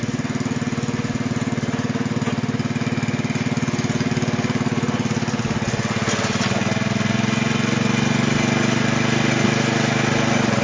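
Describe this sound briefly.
Speedex garden tractor's small gasoline engine running steadily as the tractor is driven, with small shifts in pitch.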